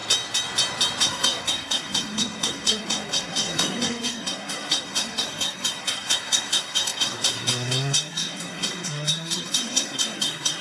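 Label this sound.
crossing bell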